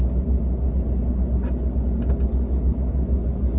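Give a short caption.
Steady low rumble in the passenger cabin of an Airbus A380, with scattered light rattles and clicks.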